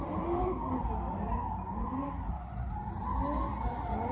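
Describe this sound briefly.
Car doing a burnout at full throttle, tyres screeching.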